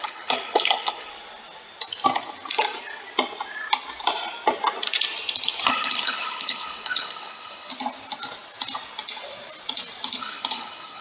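Irregular clicking of a computer mouse and keyboard, a couple of sharp clicks a second, from selecting and navigating in 3D modelling software.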